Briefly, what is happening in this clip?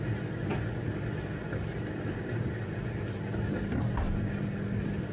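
Steady electrical hum of a running kitchen appliance.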